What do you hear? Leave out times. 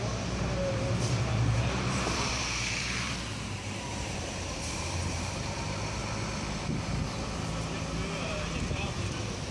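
City intersection traffic: the steady low hum of idling and passing cars.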